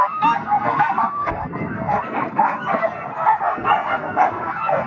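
A team of harnessed sled dogs barking and yipping together in a dense, overlapping chorus, with no let-up. It is the barking that starts up as soon as the sled stops, the dogs eager to run again.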